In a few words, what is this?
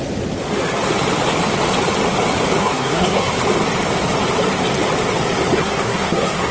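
stream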